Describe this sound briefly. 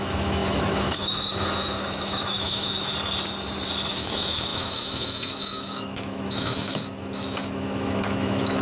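Electric-motor-driven abrasive grinding wheel grinding a steel axe head, a steady whine and scraping that breaks off and returns many times as the steel is pressed to the wheel and lifted away.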